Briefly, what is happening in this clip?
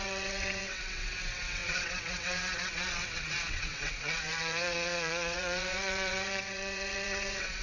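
Racing kart's small engine heard onboard at full race pace, revving up along each straight and dropping off into the turns.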